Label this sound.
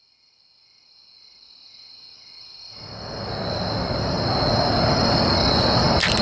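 cricket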